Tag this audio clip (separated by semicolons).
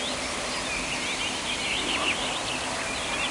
BIRDS; FIELDS; VILLAGE